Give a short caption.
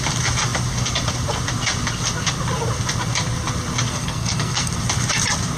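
Bantam chickens (lavender Old English Game bantams) clucking softly.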